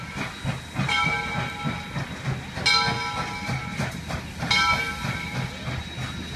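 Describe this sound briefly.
Steam locomotive and train rolling past.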